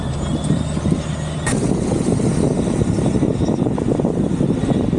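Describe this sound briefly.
A car driving over a rough gravel and dirt track: a steady low engine hum under the rumble and crackle of tyres on loose stones.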